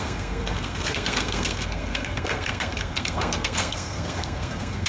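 A run of light, irregular clicks and taps for about three seconds, then one more sharp click about five seconds in.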